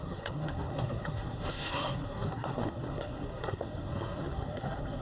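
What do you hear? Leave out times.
Car driving slowly, heard from inside the cabin.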